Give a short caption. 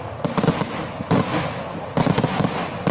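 Daytime fireworks: aerial shells bursting in a rapid series of loud bangs, each with a rolling echo.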